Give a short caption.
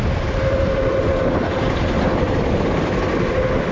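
Sodi rental go-kart's engine running at racing speed, heard from on board the kart with road and wind noise.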